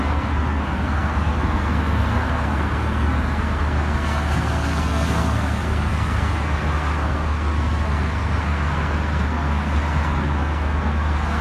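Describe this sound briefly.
Steady road traffic noise from cars on a wide city road: a constant wash of tyre and engine sound with a low rumble underneath, and no single vehicle standing out.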